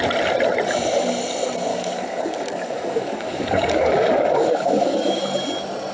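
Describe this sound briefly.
Muffled underwater ambience recorded in a camera housing, with a scuba diver's regulator breathing.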